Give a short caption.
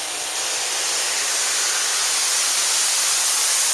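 Super modified two-wheel-drive pulling truck's engine at full throttle, dragging the weight sled down the track.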